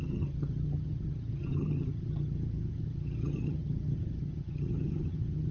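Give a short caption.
Domestic cat purring softly and steadily.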